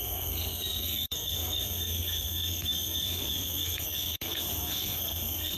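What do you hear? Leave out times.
Steady high-pitched drone of insects, several constant tones layered together, with a few faint short chirps.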